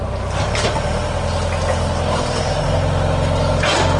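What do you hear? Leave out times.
Hyundai wheeled excavator's diesel engine running steadily, with repeated spells of clattering as the bucket scrapes up broken bricks and rubble and tips them into a dump truck bed.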